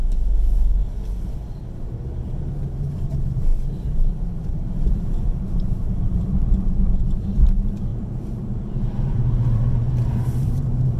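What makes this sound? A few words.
car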